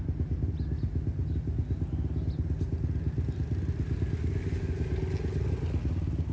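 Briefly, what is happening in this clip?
A motorcycle engine running close by, with a fast, even pulsing.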